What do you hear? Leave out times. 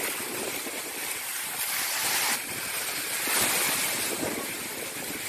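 Sea surf breaking and washing up the shore, a steady rush of waves.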